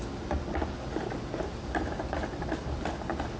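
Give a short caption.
A potato cannon being charged.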